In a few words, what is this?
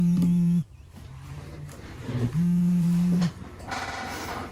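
alarm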